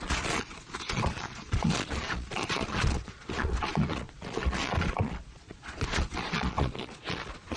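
Soft, irregular knocks and rustles of a phone being handled, fingers brushing and tapping close to its microphone, several a second with short pauses.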